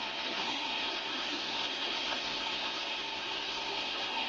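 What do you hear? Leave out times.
iRobot Roomba 530 robot vacuum running on carpet: a steady whir of its motors with a thin whine over it.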